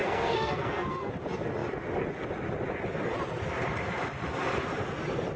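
Radio-controlled model speedboats running fast on open water, their motors heard at a distance under heavy wind noise on the microphone.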